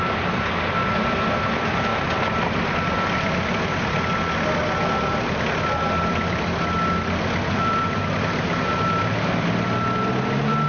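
A reversing alarm beeping in short, uneven pulses over the steady idle of an alcohol-burning super stock pulling tractor's engine. Near the end the engine note starts to rise as it revs up.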